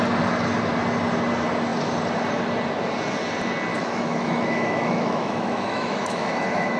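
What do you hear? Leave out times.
Jet engines of a Boeing 727-100 running steadily on the ground.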